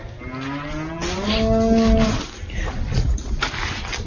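A black Angus bovine mooing once: one long call that rises in pitch and then holds steady for over a second. A few short knocks follow near the end.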